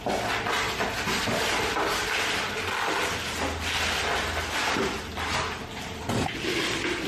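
Packaging being handled during unboxing: cardboard and plastic rustling and scraping in irregular bursts, with a sharper knock about six seconds in.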